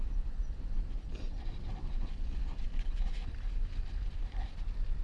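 Wind rumbling steadily on the microphone of a camera riding on a moving bicycle, over the noise of the tyres rolling on packed snow and ice.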